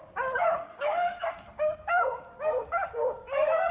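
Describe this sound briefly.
A pack of beagles baying together in full cry while running a swamp rabbit, many voices overlapping.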